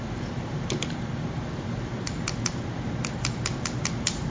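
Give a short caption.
Steel scissors tapping on a half-boiled egg's shell to crack it.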